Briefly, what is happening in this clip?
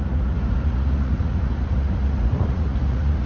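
Cabin noise of an E5 series Shinkansen running, heard from inside the passenger car: a steady low rumble.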